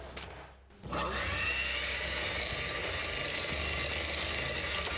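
Electric hand mixer starting up about a second in, its motor whining up to speed and then running steadily, beaters churning flour into creamed butter and sugar.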